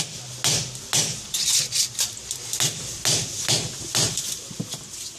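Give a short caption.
A screwdriver tip striking the glass touchscreen of a Nokia N8 phone again and again.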